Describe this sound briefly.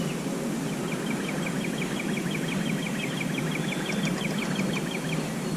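Steady low rush of river water around a wading angler.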